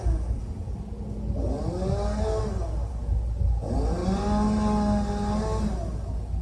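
Chainsaw revving up and dropping back several times while cutting up a fallen pine tree; about halfway through it is held at high revs for over a second before falling away.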